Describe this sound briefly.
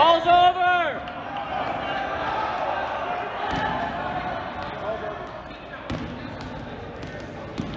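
Dodgeball players shouting and calling to one another in a large gym, with dodgeballs thudding and bouncing on the hard court floor.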